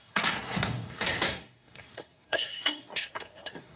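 Metal cookware and utensils clattering as they are handled and set down. About two seconds in come a few sharp clinks with a brief metallic ring.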